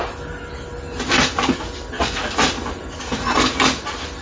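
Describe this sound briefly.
Hard plastic clicks, knocks and scrapes as the plastic speaker-grille panel of a flat-screen TV's back housing is pried loose and lifted off.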